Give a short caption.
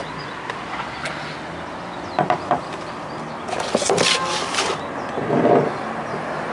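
Handling noises from glass perfume bottles and packaging.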